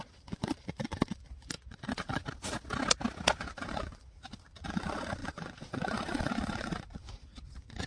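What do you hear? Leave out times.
Victorinox Swiss Tool's wood saw cutting through a branch about 3 cm thick.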